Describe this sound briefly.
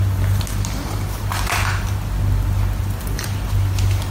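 Low steady hum of an XGIMI H1 projector still running while its picture is frozen. A few faint clicks.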